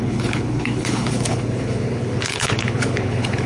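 Hands handling clear plastic cups and ingredient packaging: light crinkling and scattered small clicks, with a short cluster of crinkles about two seconds in. A steady low hum sits underneath.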